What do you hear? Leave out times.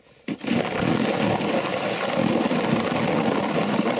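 Cordless drill with a mixer paddle churning dry carp groundbait and pellets in a plastic bucket.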